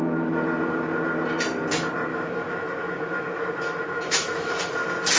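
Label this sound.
arc welder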